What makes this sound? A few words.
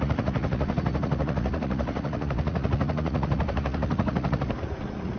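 helicopter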